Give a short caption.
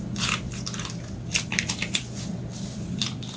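Slime being squeezed out of a plastic piping bag: scattered soft crackles and small pops of the slime and the crumpling bag, with a few sharper clicks.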